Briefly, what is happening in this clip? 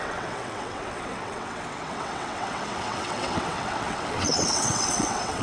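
City traffic hum.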